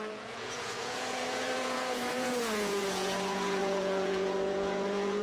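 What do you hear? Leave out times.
WRC Rally1 rally cars' turbocharged four-cylinder engines at full throttle on gravel stages. The engine note climbs and drops sharply at each upshift or lift, with a hiss of gravel and dust thrown from the tyres. Several cars pass one after another.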